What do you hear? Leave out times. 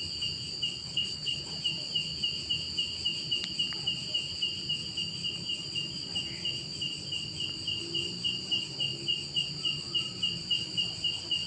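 Night-time insect chorus: one insect chirping in a steady, evenly spaced pulse over continuous high trills from others.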